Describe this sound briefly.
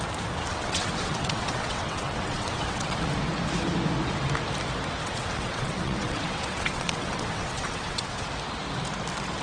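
Light rain pattering on leaves: a steady hiss with scattered sharp ticks of single drops.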